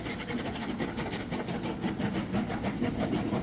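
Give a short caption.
Bulleid Light Pacific No. 34028 Eddystone, a three-cylinder steam locomotive, working a train.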